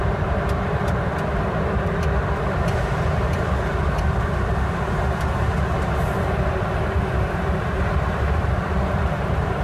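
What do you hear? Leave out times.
Mercedes-Benz Axor truck's diesel engine running steadily at cruising speed, heard from inside the cab with a low, even rumble of engine and road noise.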